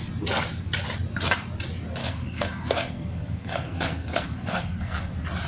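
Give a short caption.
Cement mortar being scooped and scraped by hand in a metal basin: a quick, irregular run of short scrapes and clicks, over a steady low hum.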